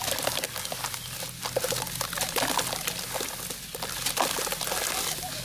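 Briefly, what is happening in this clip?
Dry clumps of brown sand-cement dirt crumbled and crushed by hand, with irregular gritty crunching and crackling and a hiss of powder falling from the hands.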